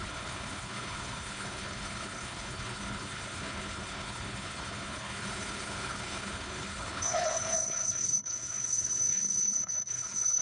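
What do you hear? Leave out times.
A multi-axis CNC router running: a steady machine hiss with a low hum.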